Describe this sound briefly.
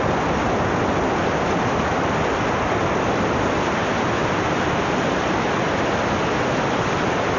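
Steady rush of wind over the microphone of a camera mounted on a moving motorcycle, an even roar with no distinct engine note.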